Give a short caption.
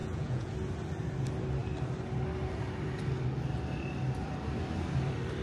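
City street traffic: a steady low engine rumble from cars and motorbikes.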